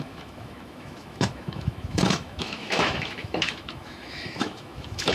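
Scattered plastic clicks and knocks as Beyblade tops are handled and set down in a clear plastic stadium, about six separate taps with the loudest a little past two seconds in.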